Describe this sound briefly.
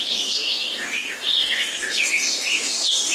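Mixed birdsong: several small birds chirping and twittering in waves, with quieter gaps between, and a high thin buzzing trill that comes and goes.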